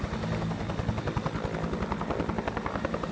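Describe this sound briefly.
Turbine helicopter running, its rotor beating rapidly and steadily under a thin high whine.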